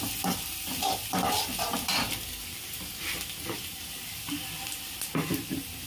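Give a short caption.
Chopped onions and green chillies sizzling in hot oil in a steel kadhai as they fry toward golden. A slotted steel spoon scrapes and clinks against the pan while stirring.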